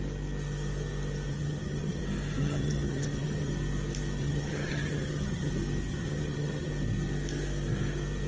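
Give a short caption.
Steady low electrical hum.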